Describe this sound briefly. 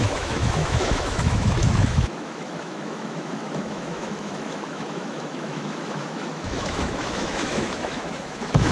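Rushing whitewater of a river rapid and weir.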